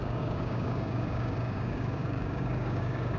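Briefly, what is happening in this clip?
Go-kart engine running steadily as the kart drives around the track, a constant low drone.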